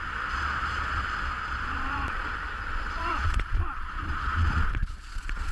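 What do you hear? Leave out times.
Wind buffeting an action-camera microphone and skis scraping over icy snow during a fast run.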